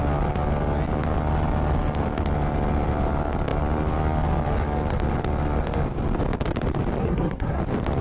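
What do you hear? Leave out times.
Sport motorcycle's engine running at steady high revs at highway speed, heard from the rider's seat with wind rushing past the microphone. The engine note holds steady for long stretches and shifts a few times.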